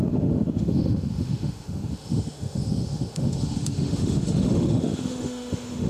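Raptor E 700 electric RC helicopter, powered by a Scorpion brushless motor on a 10S battery, flying high overhead. Its rotor and motor noise runs steadily, rising and falling in loudness with a brief dip about two seconds in.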